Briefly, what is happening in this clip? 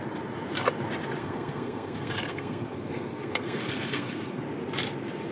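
Zucchini leaves and stalks being handled and cut away while pruning damaged leaves.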